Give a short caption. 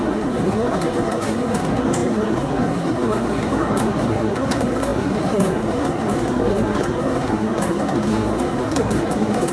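Thin stream of tap water trickling steadily from a kitchen faucet into a stainless steel sink, with small splashing ticks over a steady low hum.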